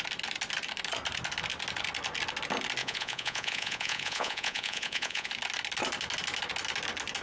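Fast, continuous typing on a computer keyboard, with a heavier click about every second and a half.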